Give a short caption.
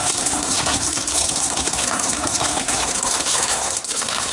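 Red engine coolant gushing steadily out of the disconnected bottom radiator hose into a catch bucket.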